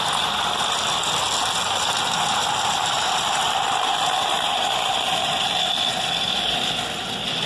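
HO-scale model freight train rolling past, its wheels running on the rails as a steady noise. The noise grows to its loudest about halfway through and fades as the last wagons go by, then cuts off suddenly near the end.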